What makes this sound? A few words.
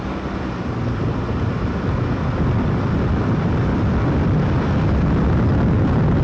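wind noise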